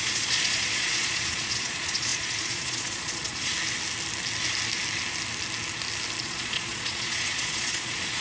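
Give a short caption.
T-bone steak sizzling in melting butter in a hot skillet.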